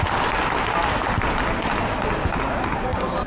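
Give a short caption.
Badminton rally.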